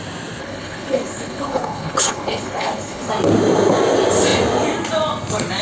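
A person drawing on a Voopoo Drag Nano 2 pod vape with its airflow vent set to minimum: quiet at first with a faint click, then a soft breathy exhale of vapour lasting about two seconds, starting just past the middle.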